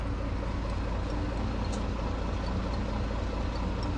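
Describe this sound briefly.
Steady low rumble of a small fishing boat's engine running while the boat holds on the fishing spot, unchanging throughout.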